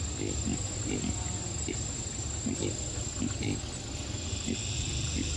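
Short, low animal grunts repeated irregularly, over a steady high-pitched whine.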